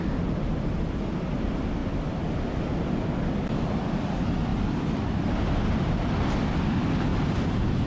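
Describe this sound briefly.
Surf breaking and washing on the beach, a steady rushing with slow swells, mixed with wind rumbling on the microphone.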